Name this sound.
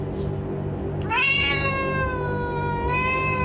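cat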